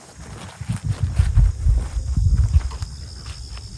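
Footsteps walking across grass: soft, low thuds about two a second, fading out near the end.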